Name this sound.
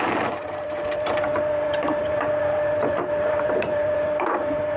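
sewing machine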